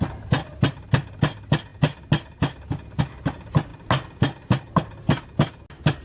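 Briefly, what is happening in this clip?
Wooden pestle pounding peanuts in a clay mortar.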